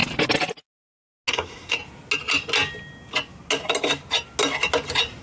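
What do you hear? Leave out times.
Metal parts clinking and knocking as a turbocharger's downpipe and V-band clamp are fitted by hand.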